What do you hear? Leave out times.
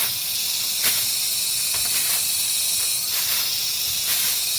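Steady high-pitched chirring of insects. Scattered light knocks and rustles are heard over it.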